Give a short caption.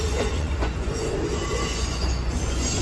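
Diesel engine of the departing Aru Ressha railcar running with a deep, steady rumble that slowly fades.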